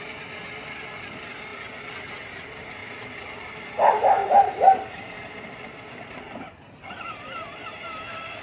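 A puppy yaps in a quick run of about four short, high barks, over a faint steady hum.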